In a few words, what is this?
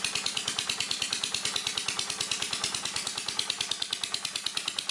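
diesel engine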